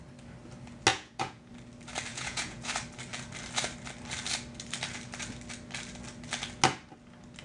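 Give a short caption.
A plastic speedcube being turned fast by hand.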